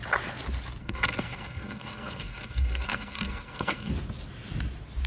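Scattered rustles and light clicks of cardboard and paper craft materials being handled, the sharpest click about a third of a second in.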